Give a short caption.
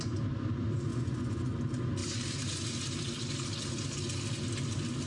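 An egg frying in hot oil in a wok, sizzling over a steady low rumble.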